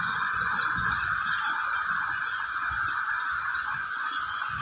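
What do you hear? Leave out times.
Heavy storm rain pouring steadily, with gusts of strong wind buffeting the microphone in irregular low rumbles.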